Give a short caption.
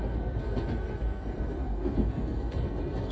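Onboard running sound of a Nagano Electric Railway 3500 series (ex-Eidan 3000 series) electric train: a steady rumble from wheels and running gear.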